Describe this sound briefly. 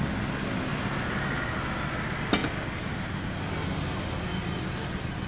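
Steady low rumble of road traffic, with a few sharp knocks of a meat cleaver on a wooden chopping block.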